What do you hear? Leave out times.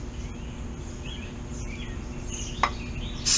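Aerosol chain cleaner sprayed onto a motorcycle drive chain.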